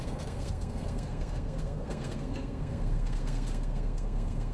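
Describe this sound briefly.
The engine of a heavy bus-based motorhome running at low speed while it moves off, a steady low rumble.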